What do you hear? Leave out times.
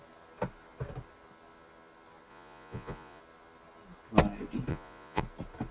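Computer keyboard typing: scattered keystrokes in uneven runs with short pauses between them, a few strikes sharper than the rest.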